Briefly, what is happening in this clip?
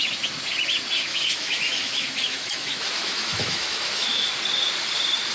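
Birds chirping and chattering rapidly and continuously, with a few sharp clicks over them.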